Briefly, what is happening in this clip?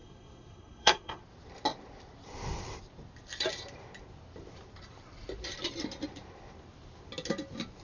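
Soil being poured from hand-held containers into a potted tree's planter: scattered clinks, knocks and scrapes of the containers against each other and the pot.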